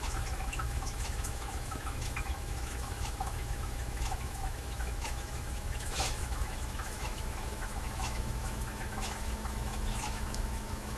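Steady low hum with a thin steady whine above it, and scattered faint small clicks and ticks throughout.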